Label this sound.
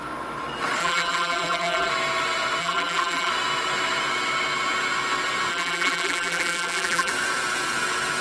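milling machine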